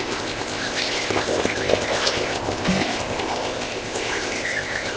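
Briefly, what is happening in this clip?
Steady wash of choppy fjord water against a rocky shore.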